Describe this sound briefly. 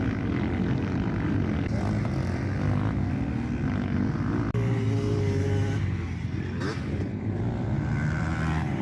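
Several motocross dirt bikes running on a dirt track, their engines revving and accelerating in overlapping waves that rise and fall in pitch without a break.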